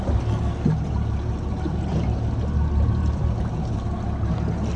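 Outboard motor running steadily at trolling speed, a low even rumble, with water washing along the hull.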